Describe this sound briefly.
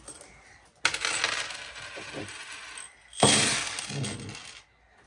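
Small hard objects clattering and clinking in two bursts.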